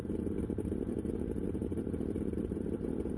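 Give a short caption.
Warmed-up carbureted two-stroke Mercury outboard with three carburetors running steadily, uncowled, while antifreeze is fed through its water jacket.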